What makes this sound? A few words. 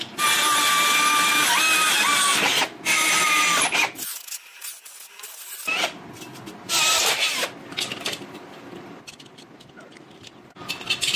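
electric drill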